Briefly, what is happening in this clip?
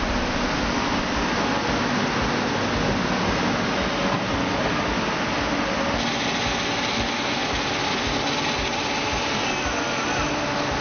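Diesel engine of a log loader running steadily while it handles logs.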